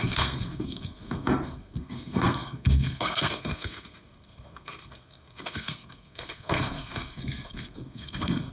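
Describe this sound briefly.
A white paperboard jewelry box being folded and creased by hand: quiet rustling and scraping of the stiff card, with crisp clicks and snaps as the folds are pressed, coming in irregular spells with short pauses.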